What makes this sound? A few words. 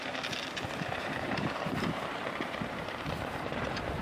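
train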